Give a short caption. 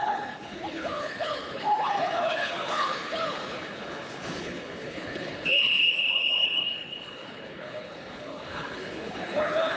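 Chattering voices of coaches and spectators in a gym, with two shrill referee whistle blasts.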